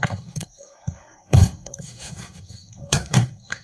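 Knife chopping down on a cutting board while trimming chicken feet: a few separate thuds, the loudest about one and a half seconds in, then two close together near the end.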